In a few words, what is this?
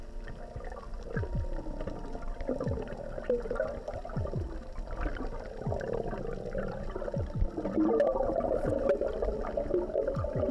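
water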